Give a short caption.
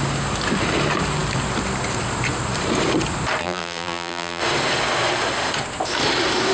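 Plywood sliding door being pushed along its wooden track by hand, wood scraping on wood in two long slides, with a few light knocks as it shifts in the runner.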